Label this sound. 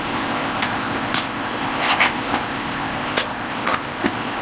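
chopping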